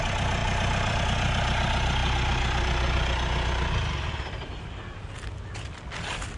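Mahindra Bolero 4x4's diesel engine running steadily at low speed as the vehicle creeps down a dirt bank. It eases off and drops in level about three and a half seconds in, followed by a few light crackles near the end.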